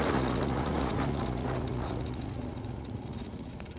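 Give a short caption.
Quad bike (ATV) engine running under way.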